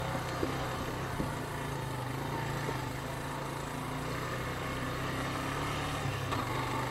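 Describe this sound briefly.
ATV engine running steadily at low trail speed. A few light clicks are heard over it.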